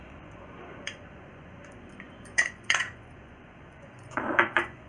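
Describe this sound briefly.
Steel spoon clinking and tapping against glass bowls at irregular intervals while yoghurt is spooned onto raw chicken and stirred in with the spoon.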